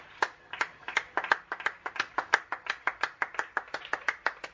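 Hands clapping in a fast, even rhythm, about six or seven claps a second: applause for NHS workers.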